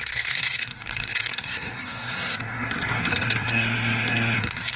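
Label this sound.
RC air boat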